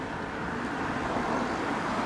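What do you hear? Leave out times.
Road noise from a car driving on the road beside the stream.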